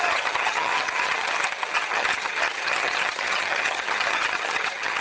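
Crowd applauding steadily, with dense clapping throughout.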